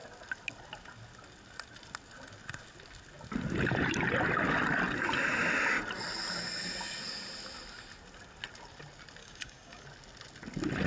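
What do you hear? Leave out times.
Scuba diver breathing through a regulator underwater.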